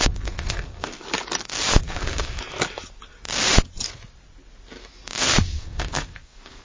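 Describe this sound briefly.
Crunchy taco-seasoned corn chips being chewed close to the microphone.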